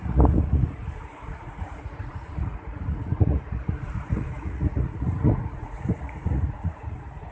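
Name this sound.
wind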